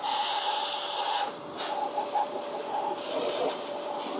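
Handheld electric blower running, a steady motor whine over rushing air, as it blows fine dust out of a robot vacuum's base station.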